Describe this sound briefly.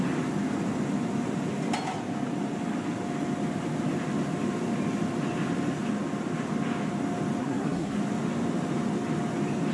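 Steady low roar of glass-factory hot-shop machinery, furnace burners and fans running.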